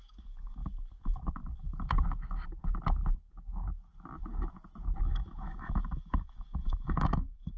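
Wind rumbling on the microphone with uneven rustling bursts and scattered sharp clicks and knocks, louder around the middle of the stretch.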